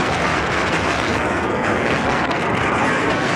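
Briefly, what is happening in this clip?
Wind buffeting the microphone aboard a boat at sea: a steady rushing noise with no pauses.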